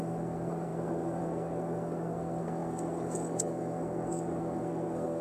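Boat motor running at a steady speed, a constant even hum with no change in pitch.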